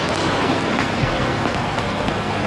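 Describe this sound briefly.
Street traffic ambience: a steady wash of passing cars.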